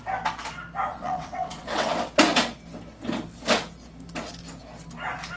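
A dog barking in a run of short, sharp barks, over a low steady hum.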